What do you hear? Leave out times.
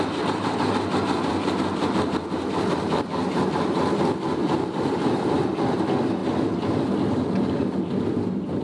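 Big lathe turning a hard-steel workpiece, its steady-rest support roller bearing failing. A steady machine whine with many tones runs first.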